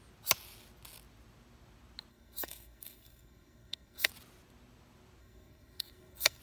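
Old Hickory butcher knife scraped down a bayite keychain ferro rod in four quick strokes about every two seconds, each a sharp rasp with a short hiss after it, throwing sparks into pine needles. A faint click comes just before each stroke as the blade is set on the rod.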